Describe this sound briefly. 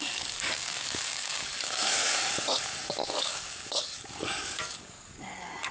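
Spice paste and leaves sizzling in oil in a wok, with a metal spatula scraping and clinking against the pan.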